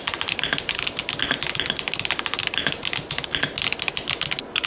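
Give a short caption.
Royal Kludge M75 gasket-mounted mechanical keyboard with factory-lubed speed silver linear switches, foam and silicone dampening, and greased plate-mounted stabilizers, being typed on quickly with a few brief pauses.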